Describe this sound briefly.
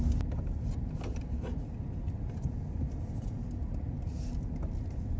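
Car driving, heard from inside the cabin: a steady low road and engine rumble.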